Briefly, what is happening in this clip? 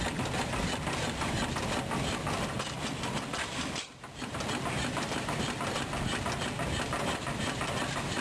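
Old stationary gas engines running steadily, a continuous mechanical chugging with a low hum.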